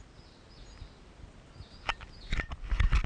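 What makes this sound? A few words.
camera handling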